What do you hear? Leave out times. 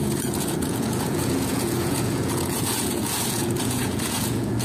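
Clear plastic bag crinkling and a cardboard box being handled as a cylinder head is unboxed, with scattered rustles and light taps over a steady low hum.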